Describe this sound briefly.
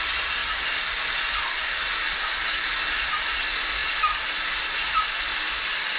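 Cordless drill spinning a honing tool inside an oiled steam locomotive cylinder bore.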